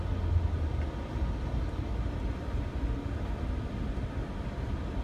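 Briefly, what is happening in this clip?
Motorcoach cabin noise: the diesel engine rumbles under the floor along with road noise.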